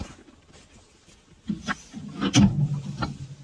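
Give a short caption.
Small hinged wooden doors of a pigeon breeding cage being opened and shut by hand, giving a series of sharp knocks and clatters.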